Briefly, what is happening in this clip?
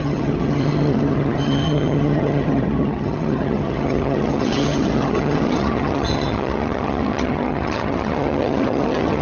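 Argo Sindoro executive-class passenger coaches rolling slowly past on the rails, a steady rumble and rattle of wheels on track. Brief high wheel squeals come a few times.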